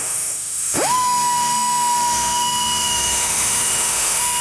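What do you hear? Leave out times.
Pneumatic die grinder running with a steady high whine and hiss as it puts a radius on the square inside edge of a stamped control arm's bushing bore.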